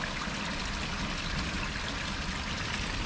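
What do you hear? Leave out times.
Spring water running and splashing in a steady rush.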